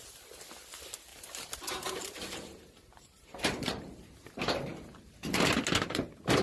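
Leaves and branches rustling as someone pushes through dense brush, in short swishes that grow louder and closer together in the second half.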